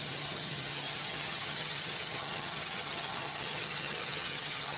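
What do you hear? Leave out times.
Self-serve car wash pressure-wash wand spraying high-pressure rinse water onto a car.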